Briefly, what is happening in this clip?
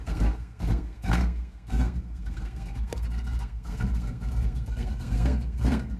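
Old Dodge pickup's carbureted engine.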